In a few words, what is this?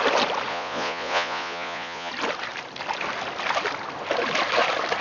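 splashing water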